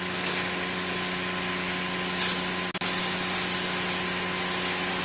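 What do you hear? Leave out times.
Engine-driven all-terrain vacuum system running at a steady speed while vacuuming up spilled oil.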